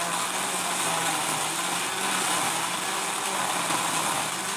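Electric countertop blender running steadily on its number 1 setting, its motor whining as it blends ice, banana, syrup and milk into a smoothie.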